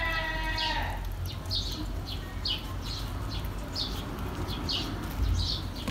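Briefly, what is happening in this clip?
Red squirrel nibbling an apple slice.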